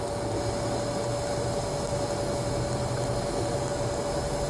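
Electric arc welding a bead along a 16-gauge mild steel plate: a steady hiss with a constant hum underneath.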